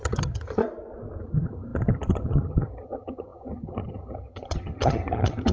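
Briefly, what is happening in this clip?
Mountain bike rolling downhill on a dirt trail: tyres crunching over dirt and stones, with dense clicking and rattling from the bike over bumps and a low rumble underneath.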